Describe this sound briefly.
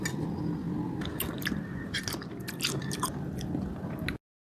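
Sharp clicks and crisp crunches as slices of raw green mango are handled in a glass bowl, over a steady low hum.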